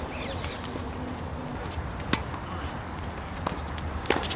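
Tennis rally: sharp pops of a tennis ball struck by rackets and bouncing on the hard court, a second or so apart. The loudest hits come right at the start and again near the end.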